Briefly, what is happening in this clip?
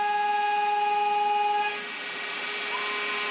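Mafell FM 1000 milling motor on a CNC router, first cutting with a steady whine.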